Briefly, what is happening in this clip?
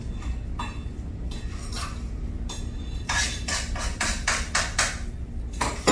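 Scattered sharp clicks and knocks over a low steady hum.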